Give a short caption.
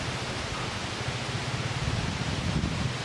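Steady rushing hiss with a low hum underneath it, unchanging throughout.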